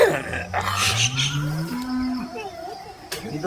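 A cow mooing once: a low call about two seconds long that rises in pitch and ends abruptly, just after a short noisy burst.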